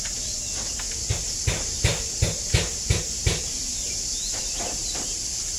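A quick run of about seven soft knocks over two seconds as watermelon slices are worked by hand and knife over a plastic basin, against a steady high chirring of insects.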